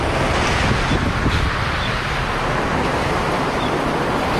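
Sea waves washing and breaking over shoreline rocks, a steady rushing surf, with wind buffeting the microphone.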